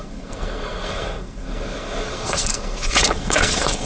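Paper cards and leaflets being handled and unfolded: faint rustling, with a cluster of sharper paper crackles in the second half.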